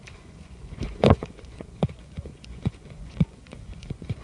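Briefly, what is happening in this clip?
Footsteps on a hard floor.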